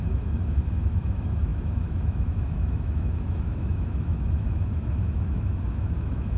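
Steady low cabin rumble of an Airbus A380-861's four Engine Alliance GP7270 turbofans and airflow, heard inside the passenger cabin during the climb after takeoff.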